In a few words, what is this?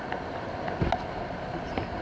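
ambience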